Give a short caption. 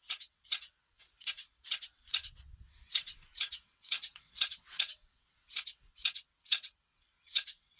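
Hand-held scissors snipping through sheep's fleece during hand shearing.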